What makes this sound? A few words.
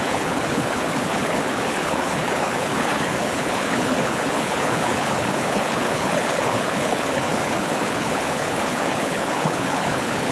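river rapids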